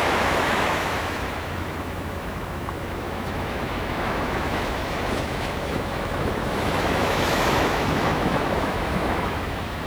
料羅海濱公園, Jinhu Township - At the beach
At the beach, Sound of the waves
Zoom H2n MS+XY
福建省, Mainland - Taiwan Border, 3 November 2014